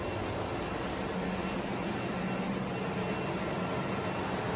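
Oil tanker's engine-room machinery running: a loud, steady mechanical din with a low hum and a few fainter steady whining tones over it.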